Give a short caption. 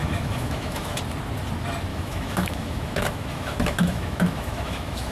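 Gentle steady rain, with drips falling at irregular intervals onto a ribbed roof panel. Each drip lands as a sharp, hollow tap, about fifteen in all over the steady hiss of the rain.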